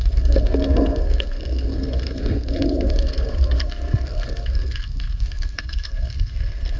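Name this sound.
underwater ambience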